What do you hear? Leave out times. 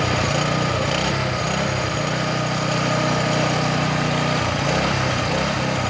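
Grouting pump running under test with a steady low machine drone.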